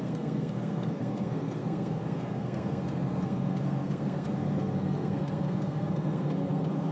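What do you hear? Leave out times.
Steady drone of a car's engine and road noise, heard from inside the cabin.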